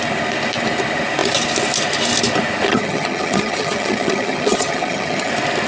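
Scattered clicks and light taps of metal tongs handling crusty sesame-covered Turkish bagels and setting them on a ceramic plate, the sharpest click about two and a half seconds in.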